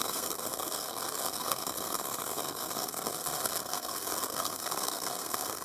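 Flux-core welding arc from a Harbor Freight flux-core welder crackling steadily as a bead is run on mild steel exhaust pipe.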